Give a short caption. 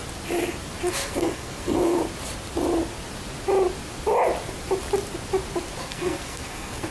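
Three-week-old Australian Terrier puppies whimpering and squeaking.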